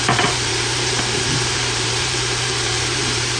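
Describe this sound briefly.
Steady sizzling hiss of kale sautéing in olive oil in a large enamel pot, over a constant low hum.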